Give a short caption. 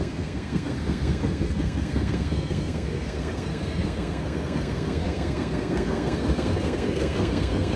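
Freight cars (tank cars and gondolas) rolling past on steel wheels: a steady rumble with fast clickety-clack as the wheels cross the rail joints.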